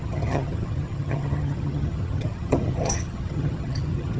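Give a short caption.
A few faint, scattered clicks and small metallic ticks of the Canon Demi EE17's lens parts being handled and turned by hand, over a low steady hum.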